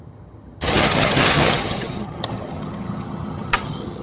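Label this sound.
door knock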